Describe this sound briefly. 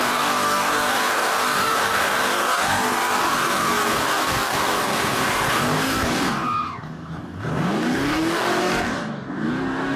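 A vintage panel truck's engine revving through a burnout.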